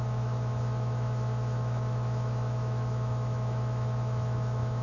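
Steady electrical mains hum in the recording: one low, unchanging drone with fainter higher tones stacked above it.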